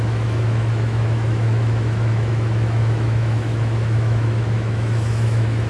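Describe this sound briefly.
Steady low electrical hum with a fan-like rush of air from running shop equipment.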